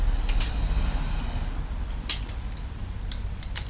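A few short, sharp clicks and taps of small objects being handled, over a low hum that fades after the first second.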